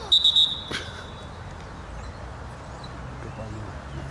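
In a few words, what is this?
whistle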